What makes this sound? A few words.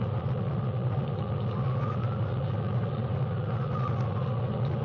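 fire engine siren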